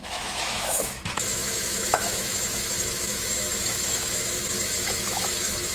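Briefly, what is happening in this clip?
Dry instant brown rice poured from a metal measuring cup into a rice cooker's pot with a brief rattle.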